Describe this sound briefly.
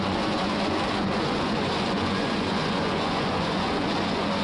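A loud, steady engine drone with a constant low hum and a dense noisy rush over it, unchanging throughout.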